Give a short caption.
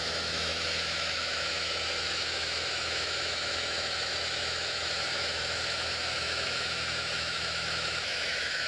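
A light propeller airplane's engine and propeller droning steadily, heard from inside the cabin.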